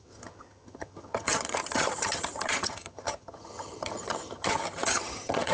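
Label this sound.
plastic packaging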